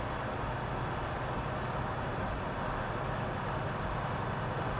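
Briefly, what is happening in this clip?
Steady engine drone and road noise inside a truck cab while driving on a snowy highway.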